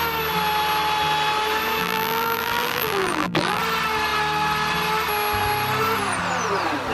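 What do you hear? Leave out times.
Handheld electric plunge router running at full speed with a steady high whine, cutting a slot in 18 mm birch plywood.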